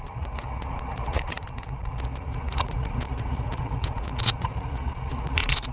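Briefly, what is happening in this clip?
Wind buffeting the microphone of a bicycle-mounted Garmin VIRB action camera while riding at about 15 to 19 mph: a steady low rumble with scattered sharp clicks.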